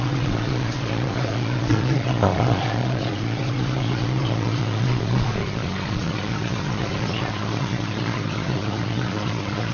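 Saltwater aquarium filtration running: steady trickling and splashing water over a constant electric hum from the pumps. There is a short knock about one and a half to two and a half seconds in.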